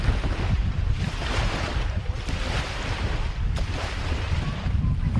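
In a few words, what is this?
wind and waves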